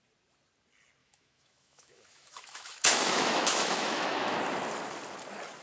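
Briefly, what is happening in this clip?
A mallard duck call blown in two quick series of about eight descending quacks, with a couple of single quacks between them.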